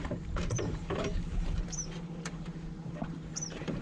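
Scattered light knocks and taps on an aluminum Grumman canoe's hull as a person steps out of the bow onto shore rocks, with the low slosh of water around the hull. A short, high chirp that drops in pitch repeats about every second and a half.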